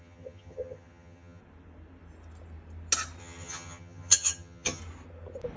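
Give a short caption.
A metal spoon clinking and scraping against a ceramic bowl of stir-fry.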